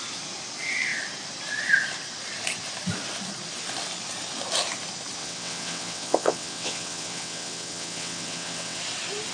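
Long-tailed macaques feeding and moving in dry leaf litter: two brief high squeaks about a half and one and a half seconds in, then a few sharp crackles and rustles of dry leaves, over a steady faint hiss.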